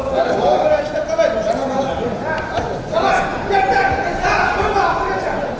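People's voices calling out and talking over one another, fairly high-pitched, echoing in a large hall.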